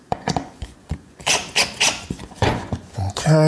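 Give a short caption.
Irregular sharp clicks and taps of hand tools and small screws being handled on a plywood crosscut sled.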